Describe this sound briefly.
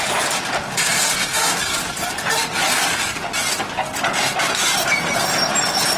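A wood-frame house being torn down by construction equipment: timber cracking and splintering in a constant, crackling clatter of breaking boards and debris.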